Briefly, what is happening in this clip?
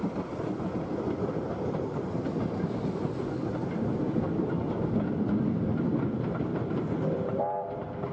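Steam locomotive and its train approaching, the working locomotive getting steadily louder.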